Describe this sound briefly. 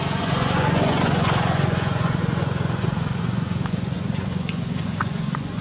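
Motor vehicle engine running steadily.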